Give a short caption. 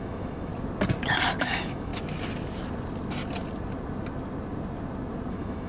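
Steady low hum of a parked car's interior, with a few brief eating and drinking sounds: sipping through a straw and eating fried chicken fingers.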